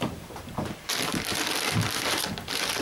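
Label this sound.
plastic bag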